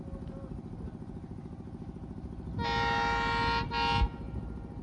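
WDM3A diesel locomotive's horn sounded as it departs: one blast of about a second, then a short second blast right after. Under it, the locomotive's ALCO engine runs with a steady low rumble.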